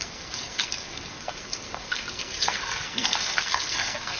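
Water poured from a plastic gallon jug through a wire-mesh strainer into a plastic bowl of guar-gum gel mix: scattered drips at first, then a fuller trickling stream from about two and a half seconds in.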